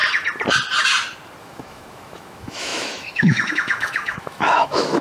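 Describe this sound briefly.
A man breathing hard in a string of heavy breaths and gasps after chugging a cup of soda.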